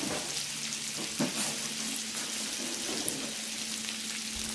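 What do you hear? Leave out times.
Shrimp, scallops and sausages sizzling on a hot grill plate: a steady frying hiss with fine crackles.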